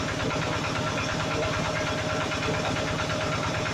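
A small engine running steadily at idle, a constant low drone with a faint steady whine over it.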